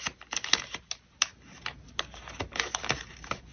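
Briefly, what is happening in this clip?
Paper sticker sheets rustling and a clear plastic zip bag crinkling as sheets are pulled out and laid on a table. The crinkling comes in scattered strokes.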